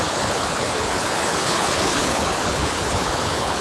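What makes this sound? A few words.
waves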